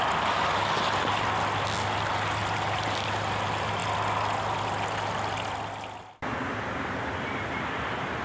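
Water running through a small stone-lined channel, a steady rushing that fades out about five and a half seconds in. After a sudden cut comes a quieter steady hiss of background noise.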